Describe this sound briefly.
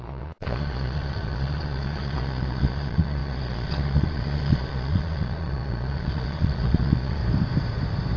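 A sailing yacht's inboard engine running steadily as the boat motors along, a low steady hum with some water and wind noise.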